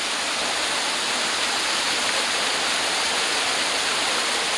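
Steady, loud rush of stream water pouring over rocks.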